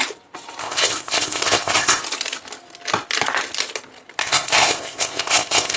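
Thin plastic drink bottle crinkling and crackling as it is handled, in irregular bursts, loudest about one and a half and four and a half seconds in.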